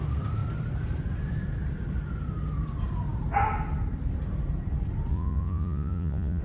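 Emergency vehicle siren wailing, its single tone rising and falling slowly, about one full cycle every five seconds, over a steady low rumble. A brief sharp sound, the loudest moment, comes about three seconds in.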